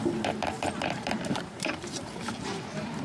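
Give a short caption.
Rattan swords striking shields and armour in SCA armoured combat.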